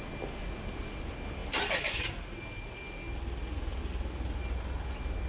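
Street traffic rumbling steadily, with a short hiss about one and a half seconds in.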